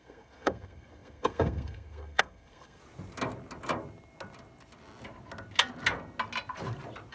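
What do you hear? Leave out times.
Scattered clicks and knocks from someone shifting about in a metal jon boat and handling the mud motor's tiller.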